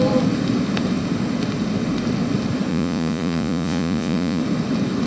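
An organ chord holds for under a second and stops, leaving the steady hiss and low rumble of an old recording's background noise, with a few faint clicks.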